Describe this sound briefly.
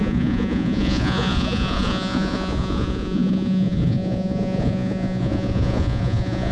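Motorcycle engine running steadily, heard from on board the bike.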